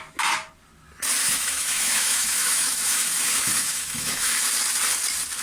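Thin plastic carrier bag rustling and crinkling continuously as hands pull it open to unwrap a part. It starts about a second in, after a few short handling noises, the sharpest just under half a second in.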